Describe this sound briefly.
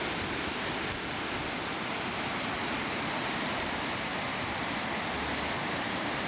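Júcar river white water rushing steadily over a weir and down a concrete channel, loud and unbroken.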